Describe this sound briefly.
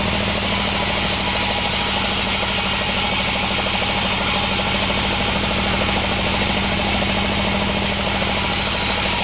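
Band sawmill running steadily while its blade cuts wadang wood into boards: a constant machine hum with an even, hissing saw noise over it.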